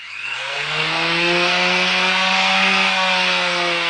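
Bosch GEX 125 random orbit sander (290 W) switched on and running free in the air without sanding. Its motor whine rises in pitch over about the first second as it spins up, then runs steadily at its lowest speed setting.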